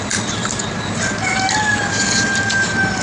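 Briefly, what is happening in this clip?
Eating sounds: fingers working rice on ceramic plates, with scattered sharp clicks.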